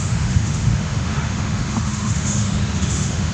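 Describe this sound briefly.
Outdoor ambience.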